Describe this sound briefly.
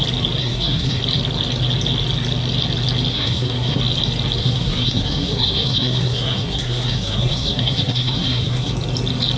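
Water from a small circulation pump's tube splashing and trickling into a glass bowl over a steady low pump hum.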